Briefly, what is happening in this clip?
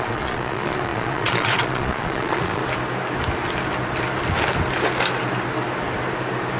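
Rummaging through a handbag: scattered short rustles and clicks of items being moved and handled.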